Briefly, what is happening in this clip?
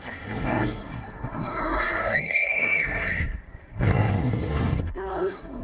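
Two young women screaming, shrieking and laughing on a reverse-bungee Slingshot ride, in a string of high held screams and short yelps. Between the screams, gusts of wind rush over the microphone as the capsule swings.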